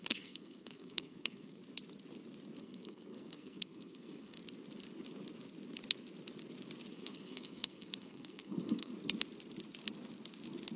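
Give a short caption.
Hands handling a sheet of drawing paper and a mechanical pencil: scattered small clicks, taps and crackles of paper over a low, steady background noise.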